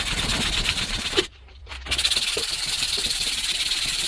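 A strip of sandpaper rubbed back and forth over a tractor shaft to clean it, a steady rasping hiss. It cuts out for about half a second near the middle, then goes on.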